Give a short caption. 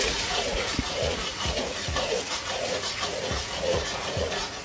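Long metal spatula scraping and stirring a thick, pasty chicken-and-vegetable mixture in an iron wok over a gas flame, in repeated strokes over a steady hiss.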